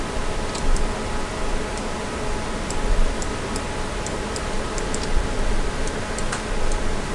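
Computer mouse clicking: about a dozen light clicks at irregular intervals while vertices are selected and dragged, over a steady hum and hiss.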